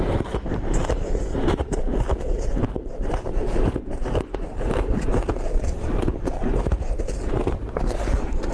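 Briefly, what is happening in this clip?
Close-miked crunching of soft crushed ice chewed in big mouthfuls, a dense, continuous crackle, with a spoon scooping into the heap of crushed ice.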